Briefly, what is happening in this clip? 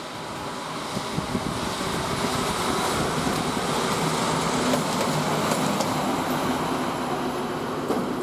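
Diesel locomotive hauling a freight train through a station: the engine runs under a clatter of wheels over the rails.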